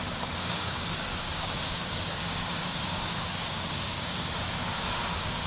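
Steady background hiss with a low, even hum and no distinct events: room tone.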